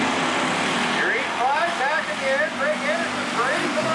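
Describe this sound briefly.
Several hobby stock race cars running laps on a dirt oval, their engines swelling and fading as the field comes around, mixed with steady chatter from spectators close by.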